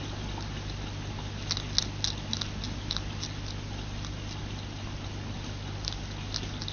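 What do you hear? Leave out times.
Hedgehog crunching dry food from a feeding tray.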